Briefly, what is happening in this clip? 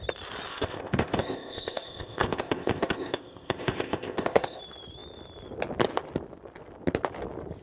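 Many fireworks going off at once: a dense run of bangs and crackling.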